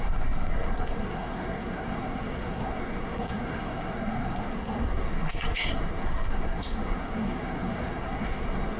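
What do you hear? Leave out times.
Computer keyboard keystrokes and mouse clicks, a dozen or so short, sharp clicks spaced irregularly, with a faint steady hum between them.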